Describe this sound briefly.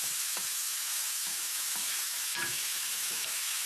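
Dried barberries (zereshk) sizzling in butter in a nonstick frying pan, stirred with a wooden spatula.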